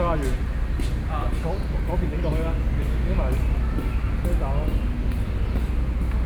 Ciaotou Sugar Refinery, Kaohsiung City - In the Square
In the Square